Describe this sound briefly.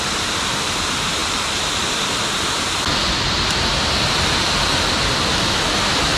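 Steady rushing of water from a dam's outflow, an even hiss.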